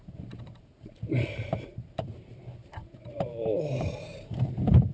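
Handling noise of a skin-on-frame canoe being taken down off the shoulders: scattered knocks, rubs and creaks of its wooden ribs and fabric skin, with one heavy thump about five seconds in.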